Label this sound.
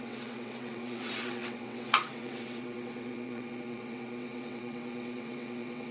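potter's wheel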